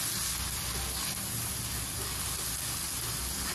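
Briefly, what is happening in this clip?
Minced meat and onions sizzling with a steady hiss in a hot stainless-steel wok while being stirred with a silicone spatula.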